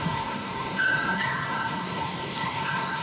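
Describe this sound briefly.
Wind chimes ringing faintly: several clear high notes sound at different moments and ring on, overlapping one another.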